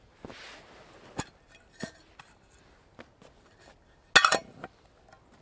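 Camp cookware being handled: a few sharp metallic clinks and knocks, the loudest cluster about four and a half seconds in, between soft rustling.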